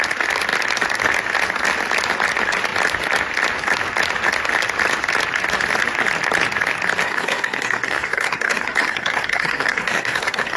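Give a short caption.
Audience applauding: many people clapping steadily and without a break.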